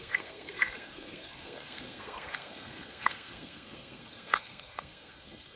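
A few scattered sharp clicks and light snaps as hands handle and pry at a green bamboo tube, over a faint steady outdoor hiss.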